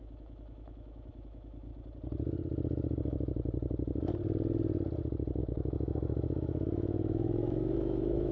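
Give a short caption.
Honda NC700's parallel-twin engine running at low revs.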